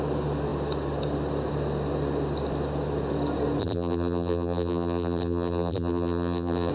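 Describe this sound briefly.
Newspaper being rolled tightly by hand into a thin tube, the paper rustling with scattered crackles, over a steady background hum.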